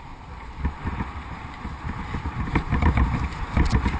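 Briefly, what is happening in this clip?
Wind rushing past a moving mountain bike, with the tyres rumbling over a rough dirt track and many short knocks and rattles from bumps.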